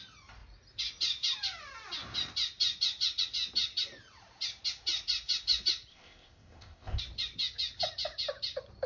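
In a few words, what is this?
sparrow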